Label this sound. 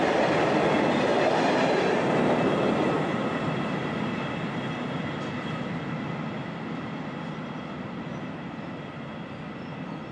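train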